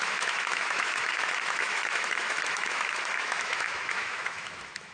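Concert-hall audience applauding, many hands clapping at once; the clapping thins and dies away over the last second or so.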